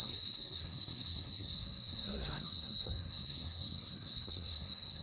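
Crickets chirring in one steady, unbroken high trill, over a faint low rumble.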